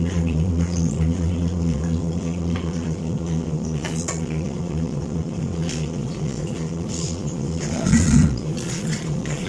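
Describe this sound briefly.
Steady hum of a range-hood extractor fan with a hiss over it from the pan on the lit gas burner, where chicken is frying.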